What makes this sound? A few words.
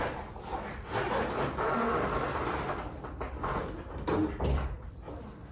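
footsteps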